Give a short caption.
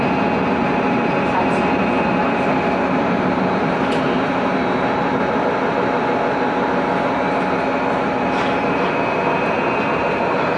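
Aizu Railway AT500 diesel railcar running, heard from inside the carriage: a steady rumble of engine and wheels on rail, with thin steady whines above it and a couple of faint clicks.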